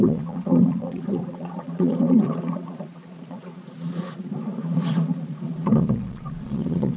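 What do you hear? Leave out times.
Wooden canoe being paddled: paddle strokes in the water with irregular knocks and a low rumble carried through the hull.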